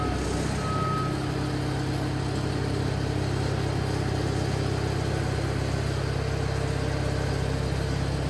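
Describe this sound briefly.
Engine of a large hydraulic boat-moving trailer running steadily. A backup warning beeper sounds in scattered beeps.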